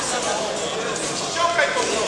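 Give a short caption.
Voices shouting around a boxing ring during a bout, over irregular thuds of gloves landing and boxers' feet stepping on the ring canvas.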